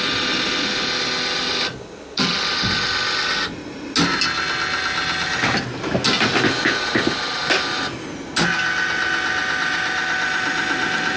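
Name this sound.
stepper motor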